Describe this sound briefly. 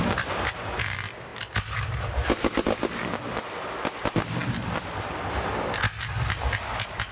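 Professional fireworks display: a dense, irregular run of bangs and cracks from aerial shells and cakes bursting overhead.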